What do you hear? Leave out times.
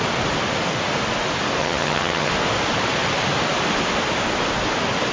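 Mountain creek rushing and splashing over rocks in a steady, even roar of white water.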